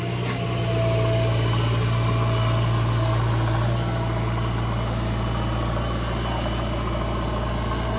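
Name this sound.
diesel engine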